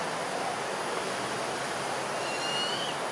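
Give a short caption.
Buffy fish owl fledgling's begging call, heard over a steady noisy background.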